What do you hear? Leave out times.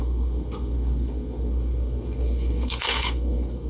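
A sheet of toasted dried kelp (kelp chip) snapped and crumbled by hand: a string of short, crisp crackles.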